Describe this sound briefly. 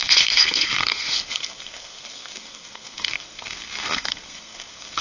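Rubber boots walking on dry mud and grass.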